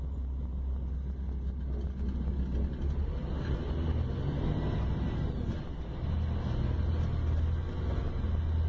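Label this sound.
bus engine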